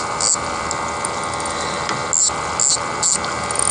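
Steady faint hum of a battery air pump aerating a bait bucket, with a few short, high clicks from hands working a spinning reel and its line.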